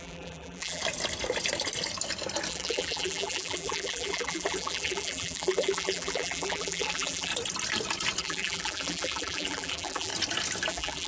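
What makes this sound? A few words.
pouring liquid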